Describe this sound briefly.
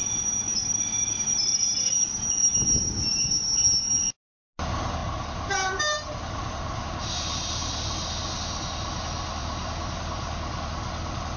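Train standing at a station platform with a steady low rumble.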